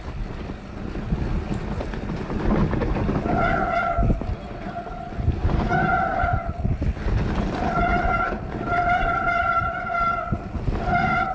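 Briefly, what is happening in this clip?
Mountain bike rolling fast down a steep, rain-wet dirt trail with a steady rumble and rattle.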